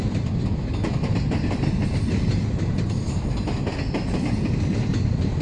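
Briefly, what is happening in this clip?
General Electric diesel-electric freight locomotives passing.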